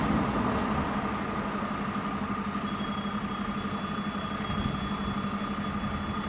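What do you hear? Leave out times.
Diesel engine of a MAN fire engine running steadily at idle in the station bay.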